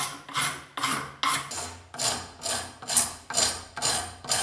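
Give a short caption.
Bench band saw cutting a handle scale.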